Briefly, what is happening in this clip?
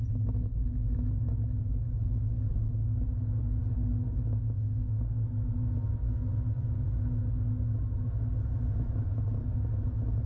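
Air-cooled flat-six of a classic Porsche 911 running under way, heard from inside the cabin as a steady, loud low drone mixed with road noise.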